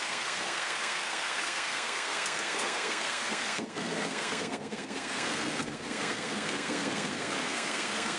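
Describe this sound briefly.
Heavy rain falling steadily on garden foliage and surfaces, with single close drops ticking now and then.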